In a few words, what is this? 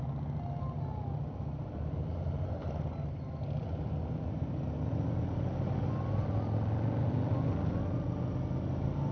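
motorcycle engine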